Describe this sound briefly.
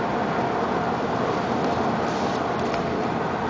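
Car road and engine noise heard from inside the cabin at speed.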